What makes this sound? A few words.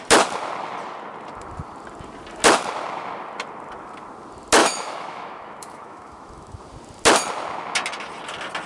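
pistol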